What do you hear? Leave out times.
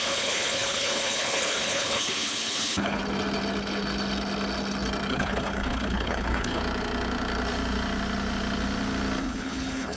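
Workshop power tools cutting and drilling a pen blank.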